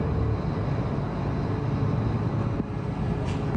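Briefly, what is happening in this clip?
Vehicle engines and road traffic, a steady low rumble, recorded close to a motorcycle's exhaust.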